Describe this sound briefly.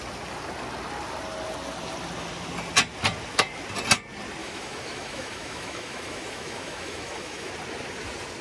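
Rushing water, like a stream or small waterfall.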